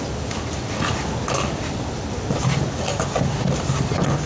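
Cookie dough of flour and egg being stirred in a glass mixing bowl: a couple of sharp clicks, then a run of soft knocks and scrapes in the second half.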